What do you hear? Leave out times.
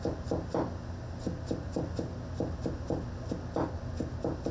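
A knife chopping on a cutting board.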